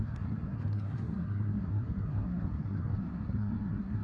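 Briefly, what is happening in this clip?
Steady low rumble of jet engine and airflow noise inside the cabin of an Airbus A380 climbing after takeoff, heard from a window seat.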